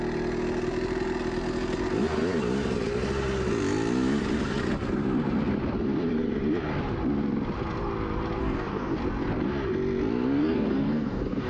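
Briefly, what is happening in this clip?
Two-stroke motorcycle engine running hard, its pitch swooping up and down with throttle and gear changes several times and holding steady in between.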